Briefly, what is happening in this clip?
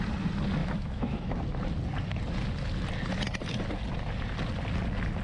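A mountain bike rolling fast along a gravel forest track, heard from a bike-mounted camera: a steady low rumble of tyres on gravel and wind on the microphone, with a few brief clicks and rattles from stones and the bike.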